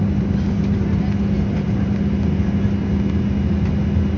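Steady drone inside an airliner's cabin before departure: air rushing from the ventilation with a constant low hum.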